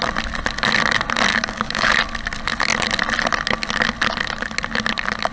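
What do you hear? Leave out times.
Rain striking the windshield and body of a moving car, heard from inside the cabin: a dense crackle of drop impacts over road noise.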